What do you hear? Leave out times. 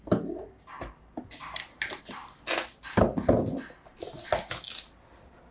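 Unboxing a drone pack.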